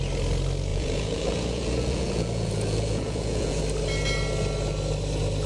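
Large diesel wheel loader with a fork attachment running under load as it works its forks, a steady low engine drone. A brief high whine comes in about three and a half seconds in.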